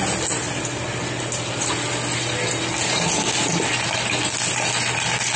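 Steady hiss of a gas stove burner heating cooking oil in a steel pot, with faint scattered crackles from the warming oil.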